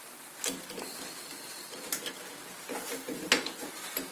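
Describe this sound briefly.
Metal clanks and clicks of a lathe chuck being changed by hand, a steel chuck key turning in the chuck and steel parts knocking together, with about five sharper knocks spread through.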